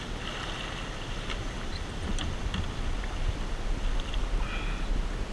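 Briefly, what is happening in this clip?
Kayak paddle dipping and river water splashing and lapping against the plastic hull in shallow water near a sandy bank, over a low rumble.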